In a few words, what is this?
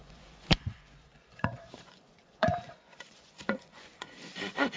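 hand saw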